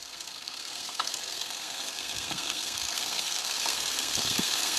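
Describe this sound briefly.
Tune Kong rear hub's freewheel ratcheting as the rear wheel coasts.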